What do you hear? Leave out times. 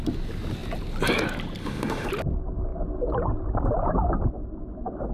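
Fishing boat under way on open water: a steady rush of water and motor noise with a few knocks.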